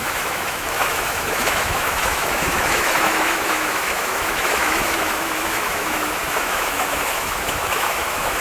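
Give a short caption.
Sea waves washing against a rocky shore, a steady rush, with wind on the microphone.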